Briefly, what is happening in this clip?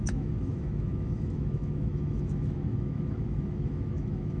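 Airbus A320 cabin noise on the ground after landing.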